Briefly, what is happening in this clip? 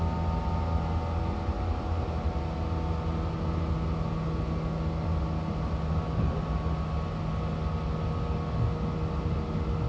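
Running sound inside a JR Kyushu 415 series 500-subseries electric multiple unit motor car at steady speed. The running gear hums on several steady tones that hold their pitch, over the rumble of wheels on rail.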